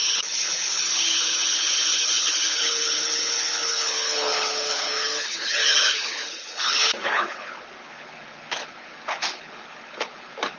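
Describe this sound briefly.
Corded electric jigsaw cutting curved scroll shapes in a thick pine board, its motor whine rising and falling in pitch as the blade works round the curves.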